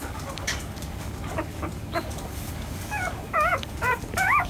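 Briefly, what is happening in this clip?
Newborn Labrador retriever puppies squeaking and whimpering as they nurse and jostle for the mother's teats. The short, high, rising-and-falling squeals come in two bouts, and one pup seems unable to get a teat.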